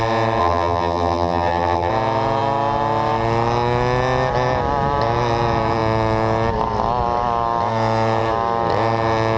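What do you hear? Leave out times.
Vintage racing go-kart's McCulloch MC-91 two-stroke engine at racing speed, heard onboard. The revs dip and climb again several times through the corners, and other karts' engines run alongside.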